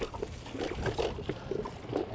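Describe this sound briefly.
Mountain bike on a rough, rocky trail: tyres rolling over rock and the bike rattling, a dense run of knocks and clatter.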